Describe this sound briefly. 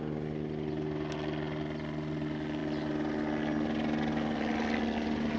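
An aircraft passing overhead.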